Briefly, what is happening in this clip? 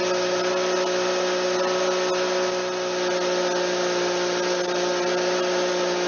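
Stick welding arc crackling and hissing over the steady drone of an engine-driven Miller Trailblazer 302 welder-generator held at welding speed while the bead is run.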